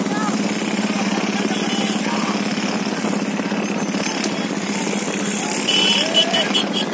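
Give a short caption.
Several motorcycles running together at steady riding speed, their engines a continuous hum, with people's voices over them.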